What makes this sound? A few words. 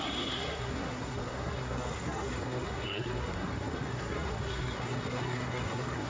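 engine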